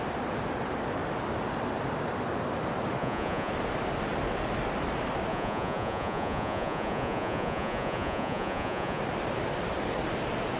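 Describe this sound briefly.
Lower Gooseberry Falls running: a loud, steady rush of water pouring over the falls, heard close up.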